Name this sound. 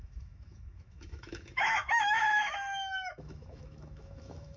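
rooster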